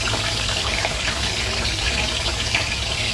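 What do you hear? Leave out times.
Cassava sticks deep-frying in hot oil in a wok.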